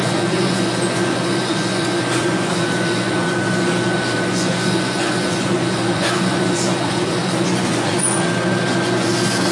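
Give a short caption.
Inside a Toronto Rocket subway car running at speed.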